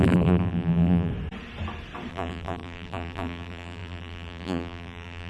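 Kitchen handling noise: a clatter a little under half a second in, then a run of about seven light knocks, roughly three or four a second, and another single knock near the end.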